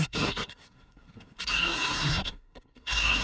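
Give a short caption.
Ridgid cordless drill boring holes through a thin sheet-metal floor patch, its motor whining in repeated runs separated by short pauses.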